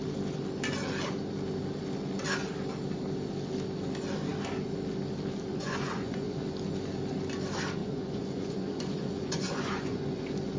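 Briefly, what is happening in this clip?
Shrimp and garlic frying in a pan, being stirred with a spatula.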